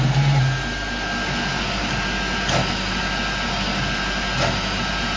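HyperCube CoreXY 3D printer running a print: a steady mechanical whir as the print head moves, with a louder low stepper-motor tone for about a second near the start and two faint ticks later on.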